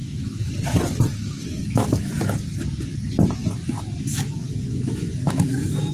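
Canvas sneakers with rubber soles handled and shifted on cardboard: a few short sharp taps and knocks, the loudest about three and a half seconds in, over a steady low background rumble.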